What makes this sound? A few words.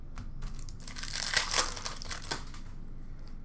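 card pack wrapper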